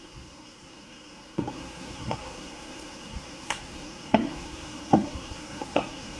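Hands patting and pressing rolled paratha dough on a wooden rolling board: a handful of irregular light knocks and taps, the loudest two about halfway through, over a steady faint hiss.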